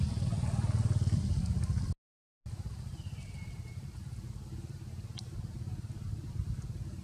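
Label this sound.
background rumble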